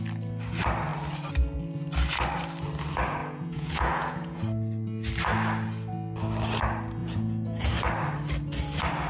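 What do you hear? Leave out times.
Chef's knife cutting through onions and striking a bamboo cutting board.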